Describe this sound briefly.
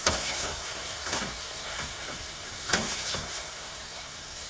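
A metal spoon stirring onions, tomatoes and freshly added spice powders frying in oil in a stainless-steel sauté pan: a steady sizzle broken by irregular scrapes and clinks of the spoon against the pan.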